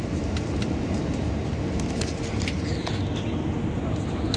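Airbus A320 cabin noise on approach to landing: a loud, steady low rumble of the engines and airflow, with a faint steady tone underneath and a few faint clicks.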